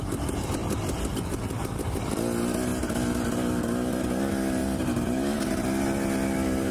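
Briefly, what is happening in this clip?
Husqvarna dirt bike engine pulling along a trail, its pitch rising and falling with the throttle.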